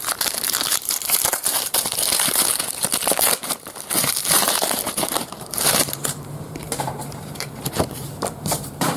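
Foil trading card wrapper of a 2002 Artbox Spider-Man FilmCardz pack being torn open and crinkled by hand: a dense run of crackling and tearing for about six seconds, then fewer, scattered crinkles.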